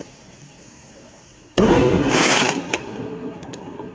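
Firework rockets from a rocket pack: about two seconds in, a sharp bang, followed at once by a loud rushing whoosh that fades over about a second, then a couple of faint pops.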